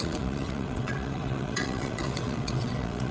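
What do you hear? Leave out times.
Steel ladle stirring a thick potato and brinjal curry in an aluminium pot, with irregular clinks and scrapes of the ladle against the pot.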